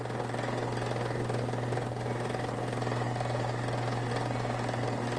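Electric rice-noodle (ban tiao) cutting machine running steadily, its rollers slicing steamed noodle sheets into strips: a low motor hum with a fast rattle.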